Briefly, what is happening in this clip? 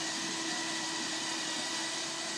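Mobile document-shredding truck's shredder machinery running steadily: a constant mechanical hum over an even rush of noise.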